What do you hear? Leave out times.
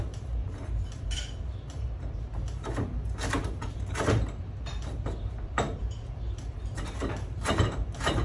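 Kitchen knife slicing carrot into matchsticks on a plastic cutting board.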